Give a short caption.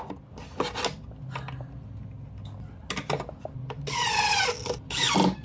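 Workshop assembly sounds: scattered knocks, clicks and rubbing of wood panels and metal ball-bearing drawer slides as the slides are fitted to a cabinet side.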